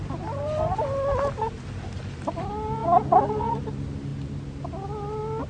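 Domestic hens clucking and calling, three drawn-out, wavering calls about a second apart.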